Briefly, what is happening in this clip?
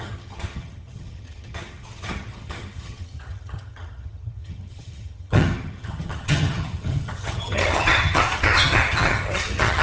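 Table tennis rallies: a celluloid ball clicking off the table and the rubber bats in quick back-and-forth runs, with pauses between points and echo from the hall.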